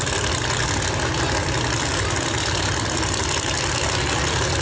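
Two drag race cars' engines idling together while staged at the starting line, a steady deep rumble with no revving.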